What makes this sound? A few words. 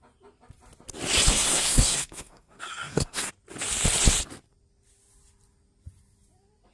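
phone handling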